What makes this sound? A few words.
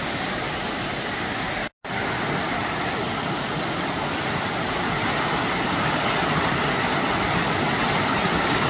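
waterfall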